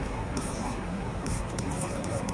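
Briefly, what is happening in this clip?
A pen scratching across an interactive whiteboard while words are written by hand: a quick series of short, high scratchy strokes over a steady low room hum.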